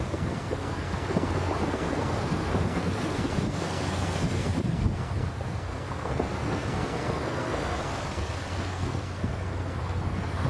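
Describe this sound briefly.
Wind buffeting the microphone over a steady rush of water, with the low, steady engine hum of a passing high-speed passenger catamaran ferry.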